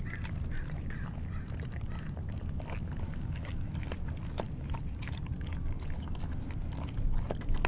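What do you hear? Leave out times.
A Doberman chewing and gnawing raw pork skin, with many sharp clicks of its teeth.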